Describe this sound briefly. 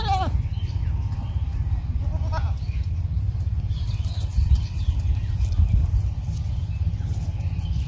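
Young goats bleating now and then, with short high calls.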